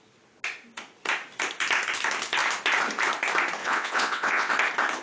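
Audience clapping: a few first claps about half a second in, then quickly building into steady applause.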